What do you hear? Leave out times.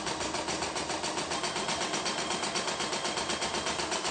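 CNY E960 computerized embroidery machine stitching lettering on fabric. The needle runs in rapid, even strokes with a steady whine underneath, without pause.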